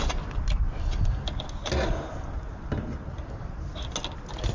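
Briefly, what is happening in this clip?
Sheet-metal heater kit plate being handled and fitted against the heat pump's metal cabinet.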